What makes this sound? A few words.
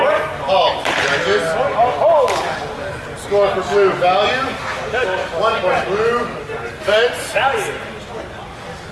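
sword clash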